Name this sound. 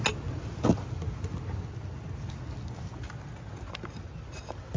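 hammer and chisel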